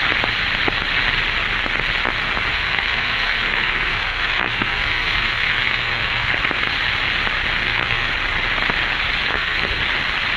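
Steady radio static hiss with a few scattered faint clicks on the Friendship 7 capsule communications recording, an open channel with no one transmitting; the sound is narrow and band-limited, typical of 1962 air-to-ground radio.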